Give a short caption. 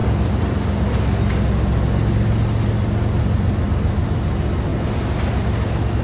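Two freight trains of autorack cars rolling past on adjacent tracks: a steady rumble of steel wheels on rail, with scattered clicks and a few brief, faint high squeals.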